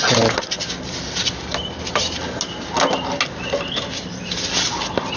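Scattered sharp clicks and knocks of a gearshift cable's rose-joint end being worked off and back onto the gearbox shift linkage, with handling noise of the camera.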